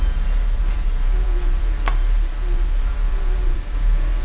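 Steady low electrical mains hum, with two faint clicks, one a little over one and a half seconds in and one near the end.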